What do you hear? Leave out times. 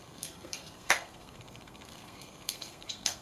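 Crab legs being cracked and their shells pulled apart by hand, scattered sharp cracks and snaps with wet, sticky sounds of buttery shellfish.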